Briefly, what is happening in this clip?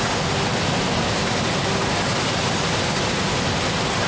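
Steady rushing background noise of an open-air MRT station platform with no train present, with no distinct events.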